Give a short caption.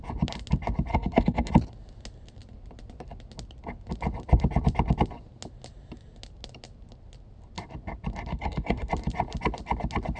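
Sparse light scrapes and clicks.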